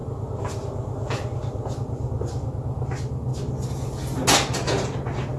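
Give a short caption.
Datsun 280Z's driver's door being opened, a few clunks and clicks of the latch and door.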